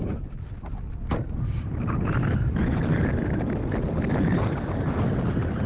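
Heavy wind buffeting on the microphone of a camera mounted on a hang glider as it launches off the ramp and picks up airspeed. There is a sharp knock a little over a second in, and the rush grows louder about two seconds in, then stays heavy.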